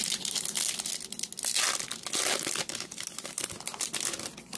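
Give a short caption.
A Topps trading-card foil pack being torn open and its wrapper crinkled by hand.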